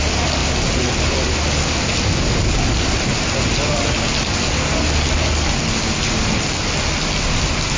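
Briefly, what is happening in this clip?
Rain falling steadily and hissing on hard surfaces, with a low hum that comes and goes underneath.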